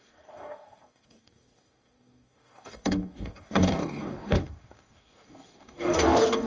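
Original solid-wood drawers of a 1978 GMC motorhome's storage cabinets being worked open and shut: a few sharp wooden knocks with rubbing about two and a half seconds in, then a longer, louder sliding rub near the end.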